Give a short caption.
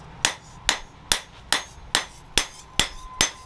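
Hand hammer striking a steel sickle blade, forged from a chainsaw bar, on a steel post anvil.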